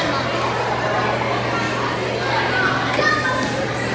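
Indistinct chatter of several children's voices overlapping across a school cafeteria, over a steady low hum.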